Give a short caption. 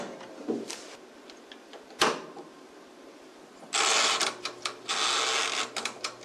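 Kitchen handling sounds: cloth rustling and the clicks and clatter of a countertop air fryer oven's door and wire tray.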